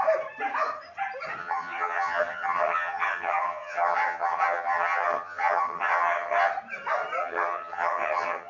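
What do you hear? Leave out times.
German shepherds in wire kennel runs barking and yipping over one another, a continuous din of overlapping barks with no pause.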